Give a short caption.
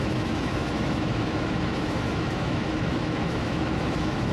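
Diesel limited express train running along the line: a steady rumble of engine and wheels on rail with a few constant tones, and no single clicks or thumps standing out.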